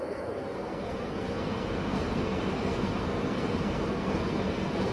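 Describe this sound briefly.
Freight train of open wagons passing close by behind a ViaTerra Spedition 060-DA (LDE2100) diesel-electric locomotive: the steady hum of the locomotive's Sulzer diesel engine and the rumble of the wagons rolling on the rails.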